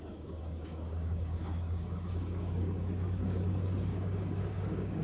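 Inside a PAZ-32054 bus under way, its ZMZ-5234 V8 petrol engine drones low, growing louder over the first two or three seconds and then holding steady.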